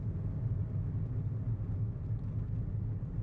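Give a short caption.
Steady engine and tyre noise of a vehicle driving along a paved road, heard from inside the cabin as a constant low rumble.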